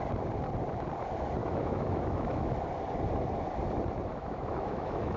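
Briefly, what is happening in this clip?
Steady rush of wind on the microphone of a cyclist riding at speed in a road-bike pack, mixed with the hum of bicycle tyres on asphalt.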